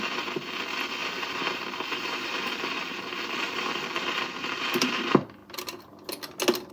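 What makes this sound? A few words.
record player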